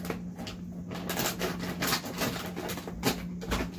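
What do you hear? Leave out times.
Plastic snack bag crackling and crinkling in quick irregular bursts as it is cut open with scissors and handled.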